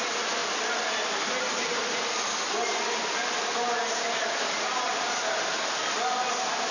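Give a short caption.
FlowRider sheet-wave machine running: a steady, loud rush of water jetting up and over the ride surface. People's voices come and go underneath.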